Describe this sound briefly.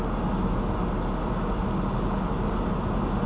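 Steady road noise inside a car's cabin at highway speed.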